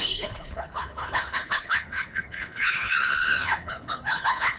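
Loud, shrill cackling laughter, with a long scream-like cry about three seconds in.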